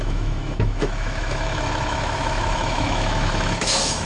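Fire engine's diesel engine idling steadily, heard from inside the cab, with a couple of clicks about a second in. Near the end comes a short burst of hiss-like noise as the cab door is opened.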